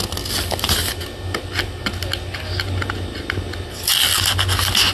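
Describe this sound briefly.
Clear plastic binder pocket pages crinkling and rustling as pages are turned and cards handled, in irregular bursts.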